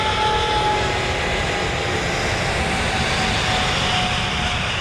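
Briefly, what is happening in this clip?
Jet airliner's engines.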